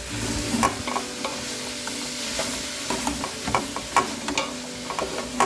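A wooden spatula stirring sliced vegetables frying in oil in an aluminium pot: a steady sizzle with irregular scrapes and knocks of the spatula against the pot, the sharpest about three and a half seconds in.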